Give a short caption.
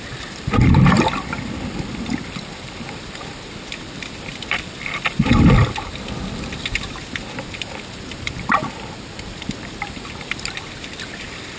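Muffled swishes and surges of water heard through an underwater camera's waterproof housing just below the surface.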